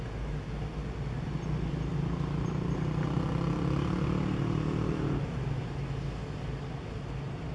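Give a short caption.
Motor vehicle's engine and road noise running steadily.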